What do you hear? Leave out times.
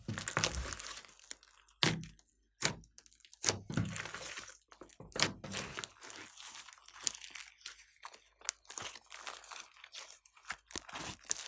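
Hands squeezing, folding and stretching a large lump of glossy slime mixed with other slimes, giving clusters of sticky crackles and pops.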